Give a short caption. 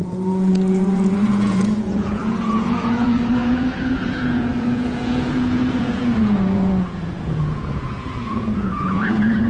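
Suzuki Swift rally car's engine revving hard, its pitch climbing and dropping again and again through gear changes and corners, with tyres squealing as the car slides around the course.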